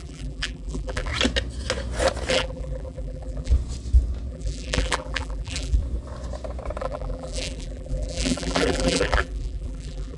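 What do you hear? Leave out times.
Plastic balls rolling and clattering around the tracks of a tiered cat ball-track toy: scattered clicks and short rattles.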